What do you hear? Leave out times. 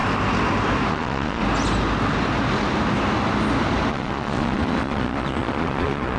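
Steady city street noise: road traffic running continuously.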